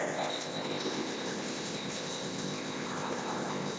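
A LeisuWash RL-360 touch-free car wash spraying water over a car from its moving overhead arm: a steady hiss of spray. A thin, steady high whine joins it about half a second in.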